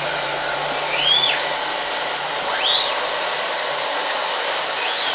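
Steady rushing noise of an electric blower running, with a short chirp that rises and falls in pitch four times.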